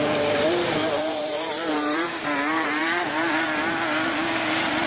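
Stock Toro riding lawn mower's small gasoline engine running under load as the mower is driven and slid across loose dirt, its pitch wavering up and down through the middle.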